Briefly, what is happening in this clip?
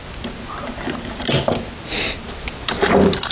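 Parts of a Legacy Collection Megazord toy clicking and knocking as it is handled and reassembled: a few scattered short clicks.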